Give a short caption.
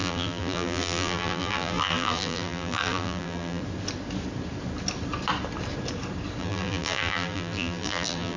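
Irregular small clicks and light handling noise of wire connectors being pulled apart by hand, as a cuckoo clock mechanism's wiring is disconnected at its plugs.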